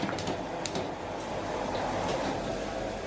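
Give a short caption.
Steady roar of gas wok burners on a commercial range, with a few light clinks of metal cookware.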